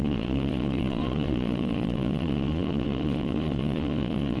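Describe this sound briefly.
Boeing 757-200 jet engines running at takeoff thrust: a loud, steady rumble with a constant high whine above it.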